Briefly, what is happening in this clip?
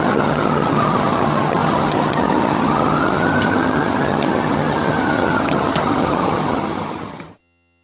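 A faint siren wailing.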